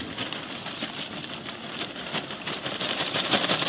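Lump charcoal pouring from a paper sack into a metal barbecue bowl: a dense patter of small clattering knocks, which gets busier in the second half.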